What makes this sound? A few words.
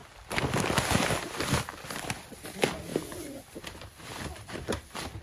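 chicken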